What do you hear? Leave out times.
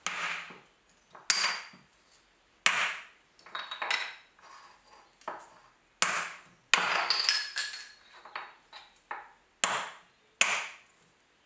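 Blows of a restored steel multitool hatchet-hammer on wood: a string of separate strikes.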